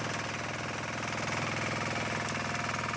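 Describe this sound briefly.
Kubota RT140 power tiller's single-cylinder diesel engine running steadily under load as it pulls the rotary tiller through a flooded paddy field.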